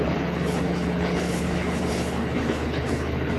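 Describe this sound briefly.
KiHa 54 diesel railcar under way, heard from inside its rear driver's cab: a steady low diesel engine drone with the rumble of the wheels on the track.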